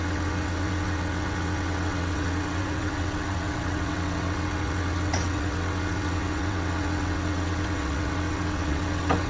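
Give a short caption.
Steady machine drone with a low hum and a few fixed tones, unchanging throughout.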